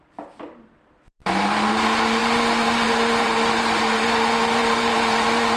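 Electric mixer grinder with a steel jar grinding onions. After a couple of light knocks, the motor starts about one and a half seconds in and runs loud and steady with a constant hum.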